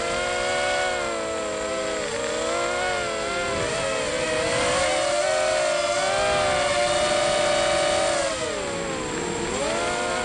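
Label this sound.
quadcopter drone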